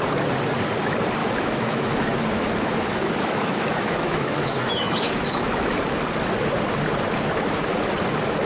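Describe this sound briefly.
Steady rush of a mountain stream and small waterfall, with rain falling on the pool.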